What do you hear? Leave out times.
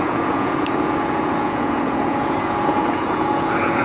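Large car ferry's engines and machinery running with a steady hum: several held tones over an even rushing noise.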